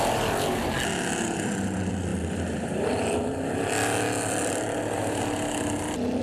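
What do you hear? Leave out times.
A pack of race trucks' engines running hard as the field takes the green flag and races through the turns. Several engines are heard at once, their pitch rising and falling, and the sound shifts abruptly a few times.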